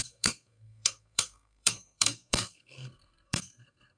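Two Beyblade Burst spinning tops, Kerbeus and Horusood, clashing in a plastic stadium: about ten sharp plastic clacks at uneven intervals as they knock into each other.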